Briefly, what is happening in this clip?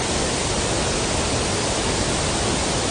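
Steady, even hiss, with no distinct knocks or calls standing out of it.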